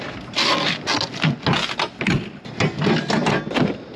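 Footsteps in flip-flops stepping down from a truck camper and walking to the truck: a run of uneven, sharp steps, about three a second.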